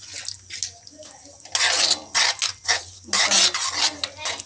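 Steel spoon scraping and stirring thick curry gravy in a metal kadai, in a series of rasping strokes from about one and a half seconds in, with a few light clicks before them.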